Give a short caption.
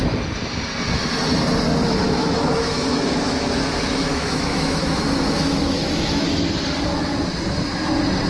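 F/A-18 Super Hornet twin turbofan jet engines on a carrier flight deck: a loud, continuous jet roar with high whines that fall in pitch.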